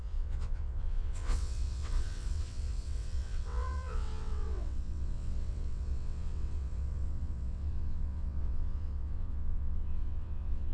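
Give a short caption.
Semi-truck engine running steadily at low revs as the tractor-trailer is backed up to the loading dock.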